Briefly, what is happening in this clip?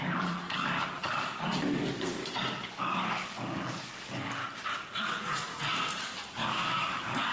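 Two small dogs, a Shih Tzu and a mixed-breed dog, play-fighting, with a near-continuous run of short, uneven dog vocal sounds.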